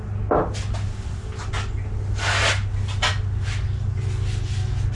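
A metal can is set down with a sharp clunk on a wooden workbench about half a second in, followed by scattered short rustles and scrapes of a rag being handled in an aluminium paint tray, over a steady low hum.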